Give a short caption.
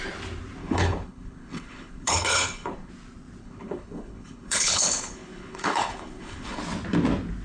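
Kitchen utensil clatter.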